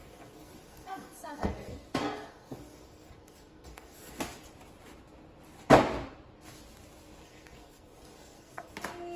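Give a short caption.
A cardboard box tipped and handled while a plastic-wrapped air fryer is pulled out of it: scattered rustles of plastic sheeting, cardboard scrapes and knocks on the counter.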